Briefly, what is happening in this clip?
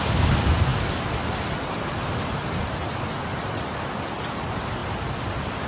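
Storm wind with rain.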